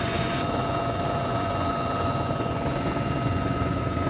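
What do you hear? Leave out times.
Interior noise of a CH-53K King Stallion heavy-lift helicopter running, heard from the cabin: a dense, steady rotor and engine rumble with a constant high turbine and gearbox whine. The whine shifts slightly in pitch a few times.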